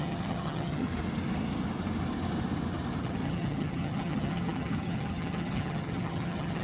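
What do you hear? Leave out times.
Kubota DC-105X combine harvester running steadily.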